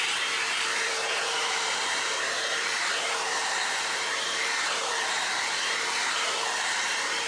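Head Kandy Commitment Issues hot-air blow dry brush running steadily as it is drawn through damp hair: a constant rush of air with a steady motor whine.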